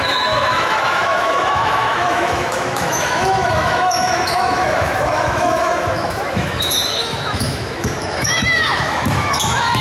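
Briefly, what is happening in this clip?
Basketball bouncing on a hardwood gym floor during play, repeated thuds echoing in a large hall, over the chatter of spectators.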